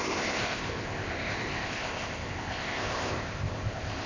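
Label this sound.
ocean waves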